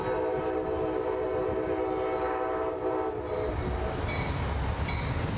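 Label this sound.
passenger train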